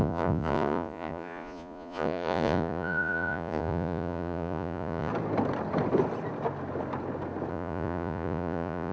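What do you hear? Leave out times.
A few loud clunks.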